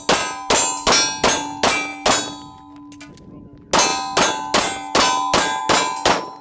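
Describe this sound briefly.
Rapid pistol fire at steel targets.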